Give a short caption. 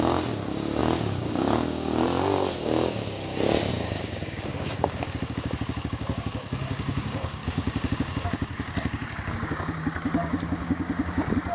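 Small quad bike's single-cylinder engine running and being revved, its pitch repeatedly rising and falling with a fast, even firing beat.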